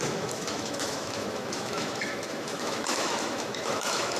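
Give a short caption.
Badminton rally.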